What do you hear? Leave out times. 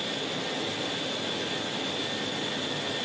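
Jet engines of a large multi-engine aircraft running at takeoff power, heard from inside the cockpit: a steady rushing noise with a high, steady whine.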